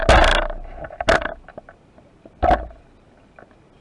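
Underwater handling noise from a spearfishing diver moving along a rock: loud rushing and scraping bursts through the first second and a half and a short one near three seconds, then faint ticking in the water.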